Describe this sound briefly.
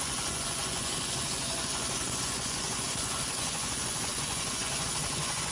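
Homemade bandsaw mill running steadily while its blade rips a teak slab lengthwise.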